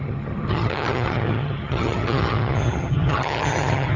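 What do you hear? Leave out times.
Squash rally: the ball struck back and forth with sharp racket hits and smacks off the court walls, with several heavy thuds.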